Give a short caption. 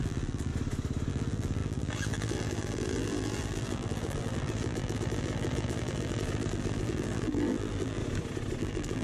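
KTM 300 XC two-stroke dirt bike engine running steadily on the trail.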